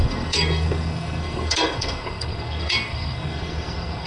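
Three sharp metallic clinks about a second apart, each with a short ring, plus a few lighter ticks, as a circular saw blade is fitted onto a Lucas portable sawmill's saw head.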